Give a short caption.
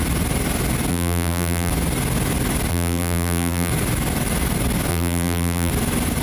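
Steady drone of an aircraft in flight, heard from inside its cabin, with a thin steady high tone above it.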